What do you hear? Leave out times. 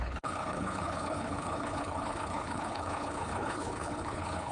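Heavy engine running at idle in several spliced sections that change abruptly.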